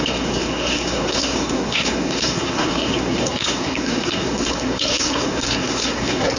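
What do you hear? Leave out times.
Lime half being juiced with a handheld citrus reamer: soft wet squishing and dripping of juice, with scattered light clicks and taps.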